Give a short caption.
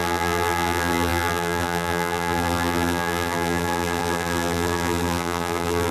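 iOptron CEM60EC equatorial mount slewing under about 120 pounds of telescopes and counterweights: a steady motor whine made of several even tones. Lawnmowers run outside, louder than the mount.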